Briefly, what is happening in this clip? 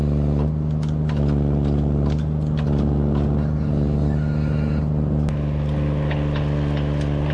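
Engine of a Kranman Bison 11000 mini forwarder running steadily under hydraulic load.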